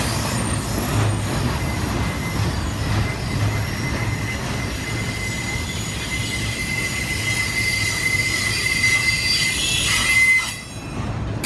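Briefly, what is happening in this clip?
Railcar steel wheels squealing against the rails as a train rolls through, a steady high-pitched squeal over the low rumble of the cars.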